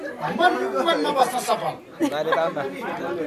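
Speech only: a man talking into a handheld microphone.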